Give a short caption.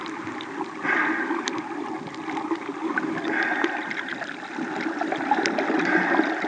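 Water moving around a compact camera held underwater while snorkelling.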